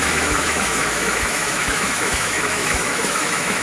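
Water jets spraying from a perforated PVC aerator pipe and splashing steadily onto the pond surface, with a few short low thumps through it.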